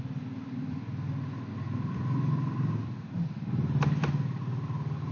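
A low rumble of background noise that swells and fades, with a quick double click of a computer mouse near the end.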